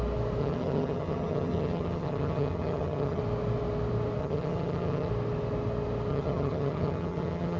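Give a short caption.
Bank of wind-making fans being shut down.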